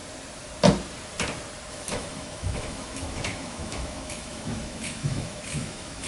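Scissors being handled and snipping through leggings fabric: a run of faint, irregular clicks, the loudest about a second in.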